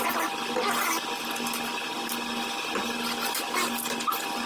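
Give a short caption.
Blue painter's tape being pulled, torn and pressed onto a plastic car bumper cover.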